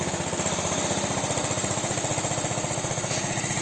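Homemade four-wheel-drive minitractor's engine running steadily with a rapid, even beat as it pushes a trailer loaded with concrete curbs.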